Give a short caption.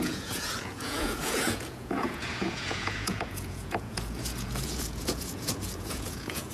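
Cross-head screwdriver working screws out of a plastic lower dashboard trim panel: scraping and rubbing with scattered sharp clicks.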